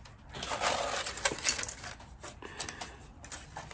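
Light rustling and scattered small clicks of cut-up plastic bottle pieces being handled and stacked.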